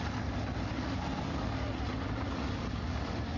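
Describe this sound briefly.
A pack of dirt late model race cars with GM 602 crate small-block V8 engines running together on the track, a loud continuous drone from several engines at once.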